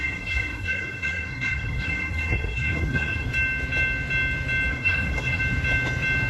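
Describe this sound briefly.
Metra bilevel commuter cars rolling past on the rails.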